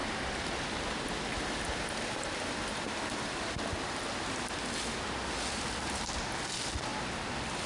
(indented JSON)
{
  "title": "Lime Street, Newcastle upon Tyne, UK - Lime Street",
  "date": "2019-10-13 15:28:00",
  "description": "Walking Festival of Sound\n13 October 2019\nBus, Car and train sound outside Cluny Bar",
  "latitude": "54.98",
  "longitude": "-1.59",
  "altitude": "15",
  "timezone": "Europe/London"
}